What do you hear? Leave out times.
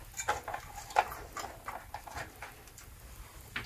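A run of light, irregular plastic clicks and taps as the front cover of a Drayton Wiser wall-mounted heating receiver is handled and unclipped from its base.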